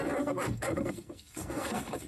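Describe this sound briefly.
Rubber A/C drive belt rubbing and scraping against the engine fan and shroud as it is worked out by hand.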